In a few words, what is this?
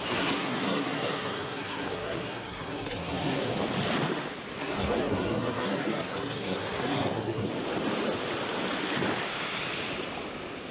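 ocean waves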